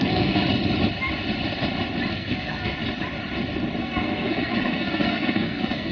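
Siemens Desiro VT642 diesel multiple unit approaching in the distance: a faint, steady rumble of its diesel engines and wheels on the rails, easing slightly in level.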